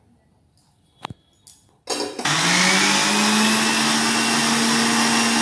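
Electric mixer grinder switched on about two seconds in, after a few light clicks. Its motor comes up to speed with a brief rising hum, then runs steadily, grinding a green chutney of chilies, curry leaves and salt.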